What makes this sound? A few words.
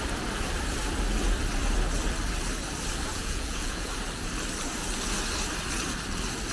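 wind noise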